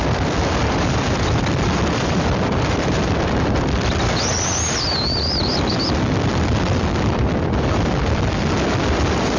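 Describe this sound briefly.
Strong wind blowing hard across the microphone: a loud, steady roar of wind noise.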